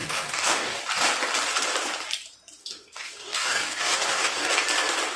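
Plastic snack bags crinkling and rustling as they are handled, with a short lull about halfway through.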